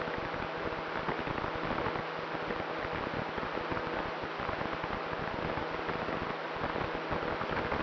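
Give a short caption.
Airflow buffeting the microphone of an onboard camera on a Cularis model glider in flight.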